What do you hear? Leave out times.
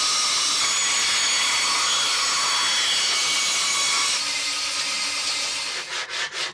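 Bandsaw ripping 3 mm birch plywood into thin strips.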